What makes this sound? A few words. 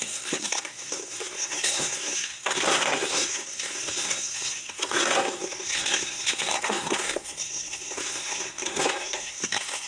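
shovel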